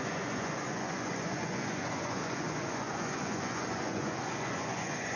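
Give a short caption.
Propane shrink-wrap heat gun running, a loud steady hiss of the torch blowing hot air onto polyethylene shrink film with no let-up.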